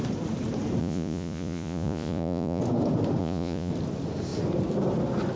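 Steady rain with thunder rumbling, the rumble swelling about two and a half seconds in and again near the end.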